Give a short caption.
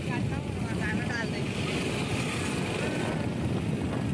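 Wind rushing over the microphone of a camera riding on a moving vehicle, over the vehicle's running and road noise. It is loud and steady.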